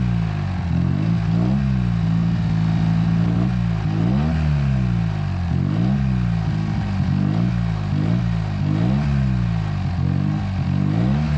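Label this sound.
car engine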